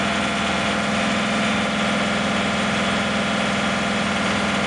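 John Deere 2038R compact tractor's three-cylinder diesel engine running steadily at about 2,500 rpm, its rated speed.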